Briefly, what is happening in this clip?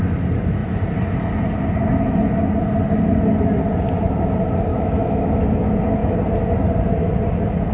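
EMD GP38 locomotive's 16-cylinder two-stroke diesel engine running while it moves a freight car slowly.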